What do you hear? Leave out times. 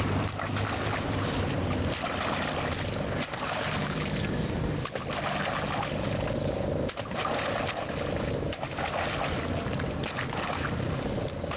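Doves cooing over a steady rushing noise with frequent short crackles.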